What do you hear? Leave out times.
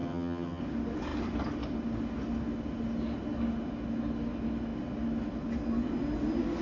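Cologne KVB Stadtbahn light-rail car standing at an underground platform, its equipment humming steadily over a low rumble.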